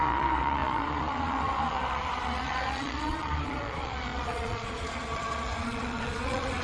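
HobbyKing Aquaholic V2 RC speedboat's electric motor and propeller whining as the boat runs across the water. The pitch wavers up and down as it turns and changes speed.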